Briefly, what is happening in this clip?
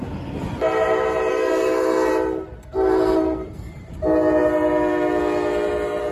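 Freight train rumbling past on the rails.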